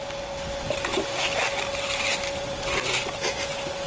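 Dry leaf litter and twigs rustling and cracking in a few scattered snaps, over a faint steady hum.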